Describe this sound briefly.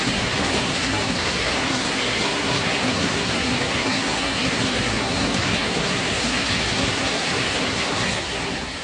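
Hailstorm: a loud, steady, dense patter of countless small hailstones striking the street, roofs and parked car.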